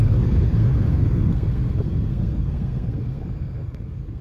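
Steady low road and wind rumble of a moving car, fading out gradually.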